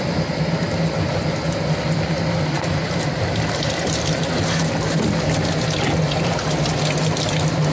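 Water running steadily from the spouts of a public drinking fountain into its stone trough, with a few small splashes and knocks as a man washes under one of the taps.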